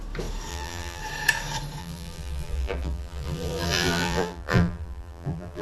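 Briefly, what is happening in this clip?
Workshop handling sounds: scattered clicks and taps.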